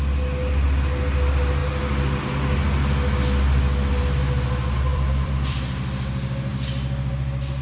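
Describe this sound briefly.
Metrolink commuter train pulling out.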